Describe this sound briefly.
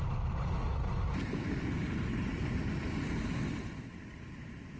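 Steady rush of a small mountain creek cascade.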